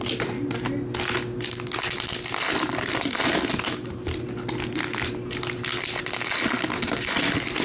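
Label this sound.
foil wrapper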